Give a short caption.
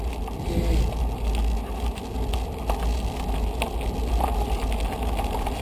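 Bicycle riding noise heard from a camera on the bike: a steady low rumble of wind and tyres on the paved street, with scattered small clicks and rattles.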